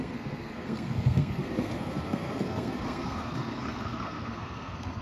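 Model train running past on layout track: a steady rumble with dense clicking of wheels and motor, which swells about a second in and eases off near the end.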